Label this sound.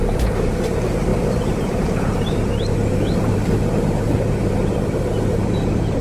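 boat engine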